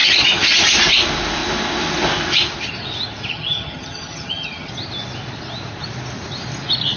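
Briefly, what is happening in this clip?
Swallow chirping at its nest.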